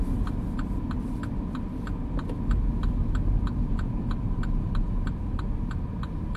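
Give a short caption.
Mini Clubman heard from inside the cabin while driving.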